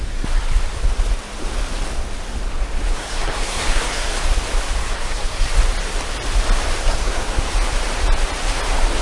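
Sea waves breaking and washing over a rocky shoreline, with wind buffeting the microphone in a steady low rumble.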